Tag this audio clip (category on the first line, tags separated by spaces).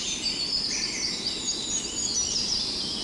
Soundscapes > Nature
data-to-sound natural-soundscape weather-data sound-installation raspberry-pi soundscape phenological-recording modified-soundscape field-recording Dendrophone alice-holt-forest nature artistic-intervention